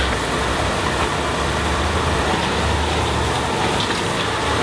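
Gas-cylinder-fed wok burners of a street stir-fry stall running at high flame: a steady, loud rush with a low rumble underneath.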